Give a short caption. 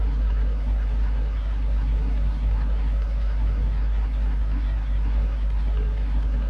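Steady electrical mains hum with a layer of hiss, the kind picked up on a CCTV recorder's audio channel; nothing else stands out.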